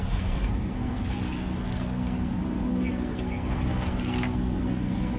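Steady low drone of a distant engine, with a few faint crackles from a dry grass and bark tinder bundle being handled.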